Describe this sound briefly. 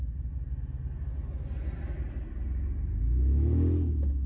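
Old minivan's engine heard from inside the cabin while driving, a steady low rumble with the engine note climbing and dropping several times as it accelerates and shifts gears.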